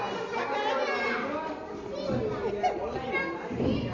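A group of children chattering and calling out at once, with many high voices overlapping.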